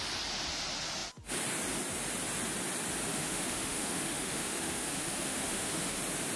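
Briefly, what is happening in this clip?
Steady rushing of Elephant Falls, a tiered waterfall in spate.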